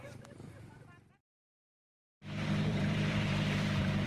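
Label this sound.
boat engine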